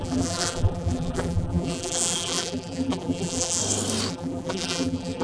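Edge of a Stanley 60½ block plane's cast-iron sole rubbed on abrasive paper over a granite slab, the plane tilted at about 45 degrees to take the hard corner off. It makes slow rasping strokes, about four, over a low steady hum.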